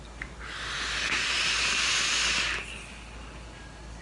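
A draw on a Reload RDA clone, a rebuildable dripping atomiser: a steady airy hiss of air pulled through the dripper for about two seconds, with one short click partway through.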